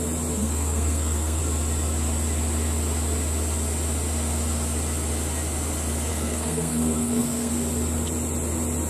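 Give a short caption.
Baker 3665D portable bandsaw mill running steadily as its band blade saws through a log: a continuous drone with a strong high hiss over a low hum, shifting slightly in the low end a few times.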